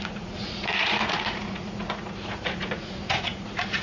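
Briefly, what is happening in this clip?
Food processor pulsed in short bursts, chopping fresh cranberries, with clicks and rattles of hard whole berries dropping into the plastic bowl through the feed tube.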